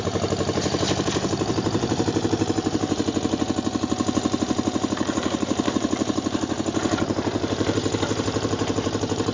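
Small engine of a drum concrete mixer running steadily, with a fast, even pulsing beat.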